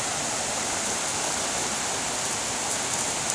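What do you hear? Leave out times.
Fast mountain river rushing over rocks.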